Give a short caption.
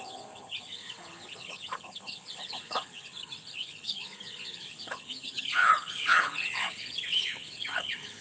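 A brood of young chicks peeping constantly around a mother hen.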